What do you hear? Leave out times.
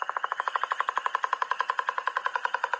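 Leopard frog call.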